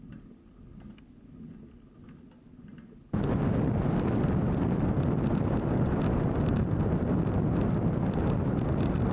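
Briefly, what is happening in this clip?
Wind buffeting the microphone.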